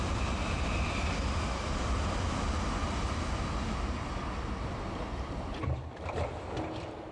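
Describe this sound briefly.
Shinkansen bullet train passing.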